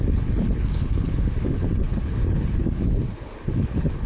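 Loud, uneven low rumbling noise on the microphone, with a short drop in level about three and a half seconds in.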